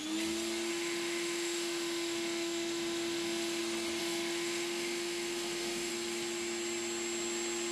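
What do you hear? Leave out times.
Electric pressure washer driving a foam cannon.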